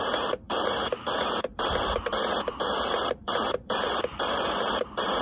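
FM static hiss from a Borne portable radio's speaker, tuned between stations. The hiss cuts out briefly about every half second to second as the tuning steps up the band.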